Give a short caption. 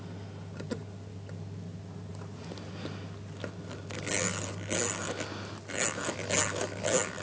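Screws being driven by hand through a copper scratchplate into a wooden guitar body: bursts of crunching and scraping with scattered clicks, over a low steady hum.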